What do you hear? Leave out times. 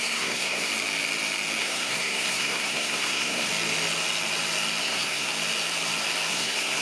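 Cordless random-orbital machine with a foam-backed pad starting up and running steadily against a plastic headlight lens, a constant whirring hiss.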